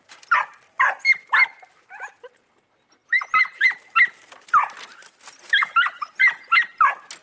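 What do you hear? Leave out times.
Podenco puppy giving high-pitched, yapping barks in quick runs while working a brush pile.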